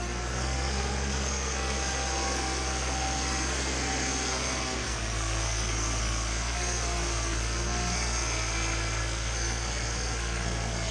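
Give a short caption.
Kubota L3940 tractor's diesel engine running under work as the front loader pushes and spreads sand, its speed rising and falling a few times.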